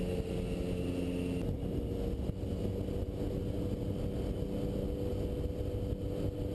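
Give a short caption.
Motorcycle engine running at a steady cruising speed under a heavy rush of wind and road noise on a helmet-mounted camera.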